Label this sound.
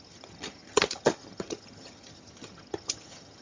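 slime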